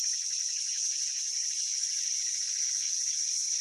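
Steady high-pitched drone of a forest insect chorus, an even buzz that does not change.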